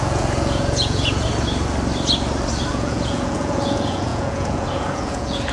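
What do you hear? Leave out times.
Small birds chirping in short, repeated calls over a steady low rumble of outdoor background noise.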